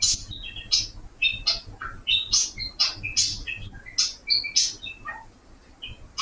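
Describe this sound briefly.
Budgerigars chirping and warbling.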